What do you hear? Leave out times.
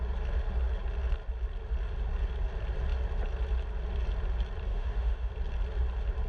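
Steady wind rush buffeting the microphone of a handlebar-mounted camera on a moving bicycle, a deep, unbroken noise with no distinct events.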